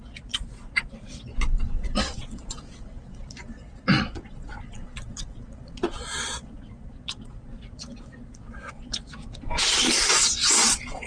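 Mukbang eating sounds: chewing and many small clicks of chopsticks against plates and bowls, then two loud, noisy slurps of thin somyeon noodles near the end.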